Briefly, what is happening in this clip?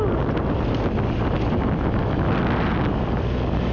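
Polaris Sportsman 600 twin-cylinder ATV engine running steadily while riding, with heavy wind noise on the microphone.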